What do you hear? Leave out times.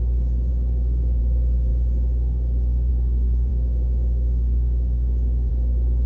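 A steady low mechanical hum with a few faint steady tones above it, unchanging throughout.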